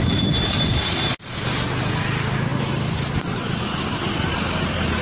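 Road traffic noise: vehicles running along the highway with a steady low engine hum, broken by a brief gap about a second in.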